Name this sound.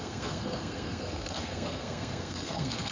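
dry leaves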